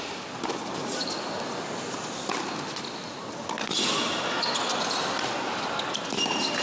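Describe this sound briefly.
Tennis rally.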